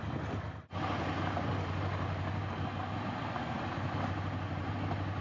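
Ducati Scrambler motorcycle riding along a rough unpaved road: steady engine and road noise. It cuts out briefly about half a second in.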